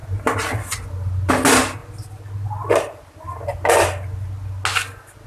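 A silicone spatula scraping the last cake batter out of a plastic mixing bowl: a series of short scrapes and knocks, the loudest near the middle, over a steady low hum.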